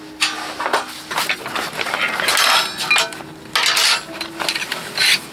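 Clattering and clinking of small hard objects being handled, a quick run of short knocks and clicks with a few louder rattles.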